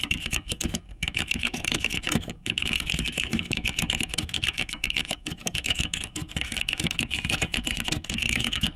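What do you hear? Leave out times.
Rapid, continuous clicking and tapping, dense and uneven, broken by a few short pauses.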